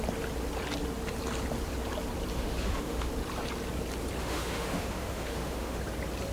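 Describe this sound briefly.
Scattered light knocks and clicks of gear being handled in a small inflatable boat, over a faint steady hum.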